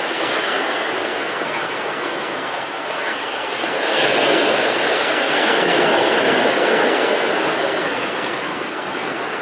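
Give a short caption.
Ocean surf breaking on a sandy beach: a continuous wash of breaking waves and foam that swells and ebbs slowly.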